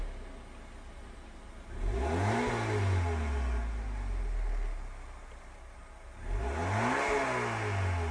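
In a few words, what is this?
car exhaust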